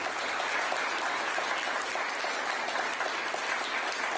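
Audience applauding: steady, dense clapping from a roomful of people.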